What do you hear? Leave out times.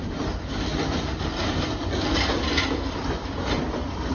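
Cruise ship buffet room noise.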